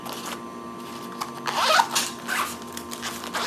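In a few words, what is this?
zipper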